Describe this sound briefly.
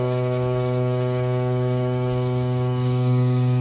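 Pneumatic oscillating knife on a CNC foam cutter buzzing steadily as its blade cuts through thick foam.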